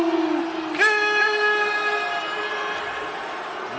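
Two long horn-like notes opening an entrance theme, the second louder and a little higher, coming in about a second in and fading away by about three seconds, over the steady noise of a large stadium crowd.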